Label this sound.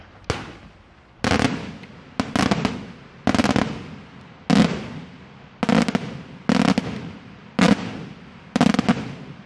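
fireworks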